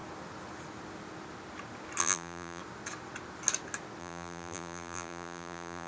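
Small metal clicks and clinks of steel parts inside a Remington Model 11 shotgun receiver as the locking block latch and its spring are fitted by hand: a quick cluster of clicks about two seconds in, a double click near the middle, then a few lighter ticks.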